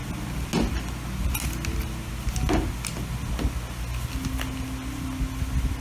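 A few sharp plastic clicks and light knocks as the scooter's tail light housing and its wiring connector are handled and worked loose.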